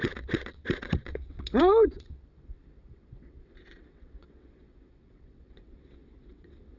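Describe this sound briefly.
After a quiet stretch, about six sharp cracks of airsoft gun shots in quick succession, followed at once by a short shout whose pitch falls and rises.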